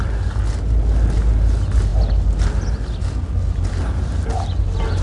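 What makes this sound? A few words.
footsteps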